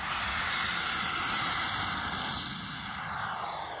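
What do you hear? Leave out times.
Turbine of a radio-controlled model jet running at high power with a high whine as the jet accelerates down the runway and lifts off.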